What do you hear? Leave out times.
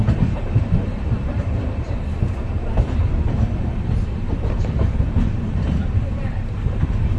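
Passenger train coach running along the track, heard from an open window: a steady low rumble of the wheels on the rails, with scattered sharp clicks.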